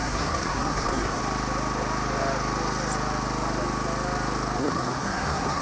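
A steady engine drone at an even pitch, with people talking in the background.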